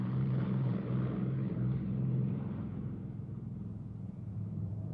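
Lockheed P-38 Lightning's twin Allison V-12 engines running at high power as the fighter takes off and climbs away, a steady drone that eases a little toward the end.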